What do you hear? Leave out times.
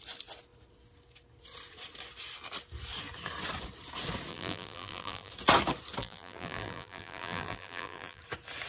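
Irregular scraping and rustling of a spatula dragged through wet acrylic paint on a canvas, with a few sharp taps.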